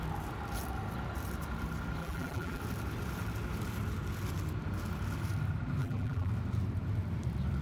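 Street traffic running, a steady low rumble with a faint steady whine, growing a little louder about halfway through. Paper and foil wrapping rustle faintly as a sandwich is unwrapped.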